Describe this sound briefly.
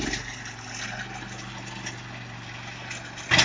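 Engine of a motoblock converted into a small riding tractor, running steadily as it drives a rear-mounted rotary tiller through garden soil.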